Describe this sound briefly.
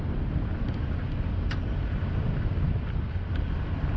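Vehicle driving on a gravel road: steady rumble of tyres on the road surface.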